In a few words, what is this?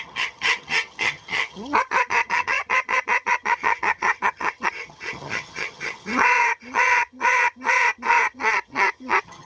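duck call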